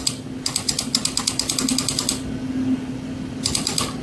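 Typing on a computer keyboard, faint: a quick even run of key clicks, about ten a second for over a second and a half, with a few more clicks at the start and near the end.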